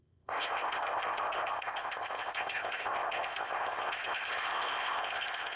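Rapid, evenly spaced mechanical ticking over a steady rush of wind and road noise, cutting in after a brief gap of silence near the start.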